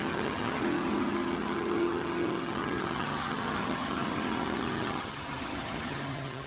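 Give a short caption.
Chevrolet Camaro's LS1 V8 running loudly under load on a chassis dyno during a baseline power run.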